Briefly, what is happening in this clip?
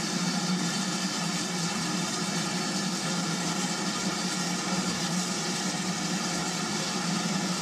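A steam locomotive standing at rest, simmering with a steady hiss of escaping steam.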